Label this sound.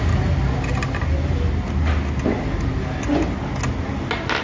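handling noise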